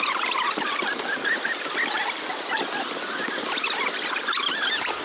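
Small birds chirping and twittering: many short high chirps, with scattered light clicks.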